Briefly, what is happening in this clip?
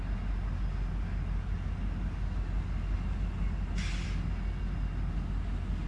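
A train rolling past with a steady low rumble that slowly grows louder, a faint high wheel-squeal tone, and a few short hisses.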